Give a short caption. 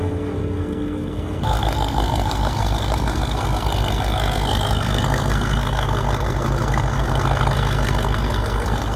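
Drag-racing car engines: a heavy engine idling close by.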